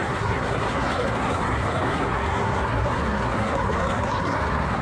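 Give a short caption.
Steady rush of a river flowing over gravel shallows, with a few brief high chirps now and then.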